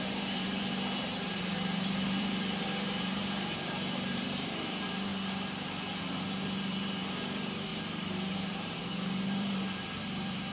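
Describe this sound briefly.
City street ambience: a steady low hum of motor traffic, with no sudden events.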